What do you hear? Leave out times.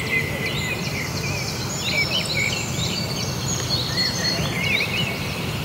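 Songbirds chirping and trilling, many short calls overlapping, over a steady low rumble.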